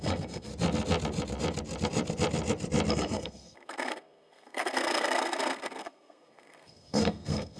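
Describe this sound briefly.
Hand drywall saw cutting through drywall in rapid back-and-forth rasping strokes.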